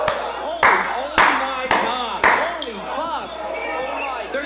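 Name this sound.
clapping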